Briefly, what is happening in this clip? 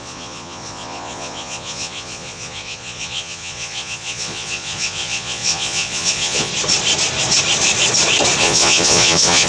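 GWR Manor class 4-6-0 steam locomotive No. 7838 Odney Manor and its coaches running past at close range as the train comes into the station. The rumble rises as the engine approaches.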